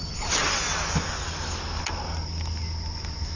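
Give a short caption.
Electric trolling motor running with a steady low hum and a thin high whine.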